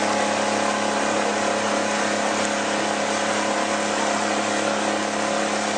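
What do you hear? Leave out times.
Engine of a tour vehicle running steadily at constant speed: an even hum with a fixed pitch over a noise wash, unchanging throughout.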